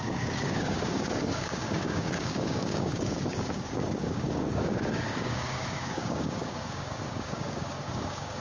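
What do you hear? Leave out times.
Motorcycle riding past close by, its engine running, with wind buffeting the microphone.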